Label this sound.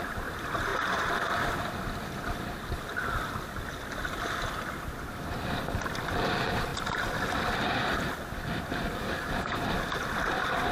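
waves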